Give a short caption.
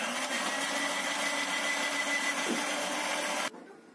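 Electric meat grinder's motor driving its vegetable-slicer drum as an onion is pushed through.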